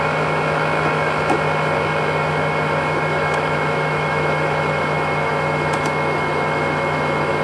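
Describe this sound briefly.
Asus X543UA laptop's CPU cooling fan running hard with a steady whine of several tones, its pitch sinking slowly.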